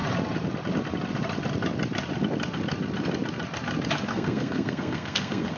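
Two-wheel walking tractor's diesel engine running steadily with a rapid even chugging, the tractor pulling a spike-tooth harrow through tilled soil.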